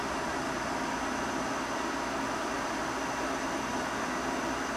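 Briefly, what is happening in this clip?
YCM Supermax 4-axis CNC vertical machining center running its program without cutting: a steady mechanical whir of the spindle and axis drives.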